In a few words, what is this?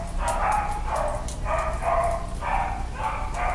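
dog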